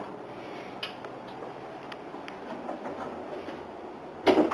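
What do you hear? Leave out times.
Bottom freezer drawer of a Maytag refrigerator being handled.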